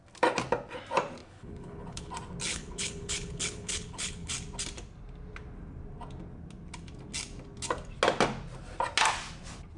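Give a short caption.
Hand socket ratchet clicking in runs of quick strokes, with separate sharp clicks of metal tools, as small 6 mm fasteners are undone.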